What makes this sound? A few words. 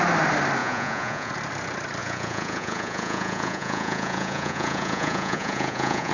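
jeep engine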